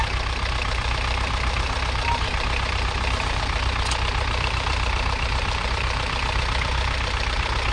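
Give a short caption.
1961 Massey Ferguson 35's 2.5-litre four-cylinder diesel engine running steadily under load as the tractor pulls a two-furrow mounted plough.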